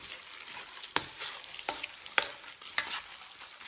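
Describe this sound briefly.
A moist, crumbly bread batter of vegetables, grains and flour being mixed by hand in a stainless steel bowl: continuous rustling and squelching, with scattered sharp taps against the bowl.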